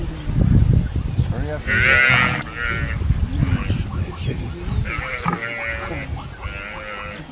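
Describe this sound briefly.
Animal calls in a hyena attack on a buffalo and her calf.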